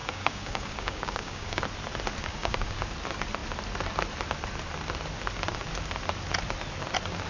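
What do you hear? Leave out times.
Rain falling steadily, a constant hiss scattered with the irregular ticks of individual drops.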